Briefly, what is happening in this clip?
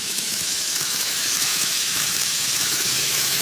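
N-gauge Keio 9000 series model train running on its track.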